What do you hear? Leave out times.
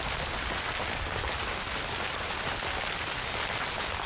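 Steady rain falling on a tent: a dense, even hiss made of many small drop taps.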